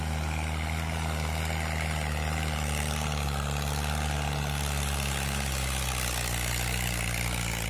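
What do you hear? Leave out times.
Mahindra Arjun 555 DI tractor's four-cylinder diesel engine working steadily as it pulls a loaded trolley, getting louder as it comes closer.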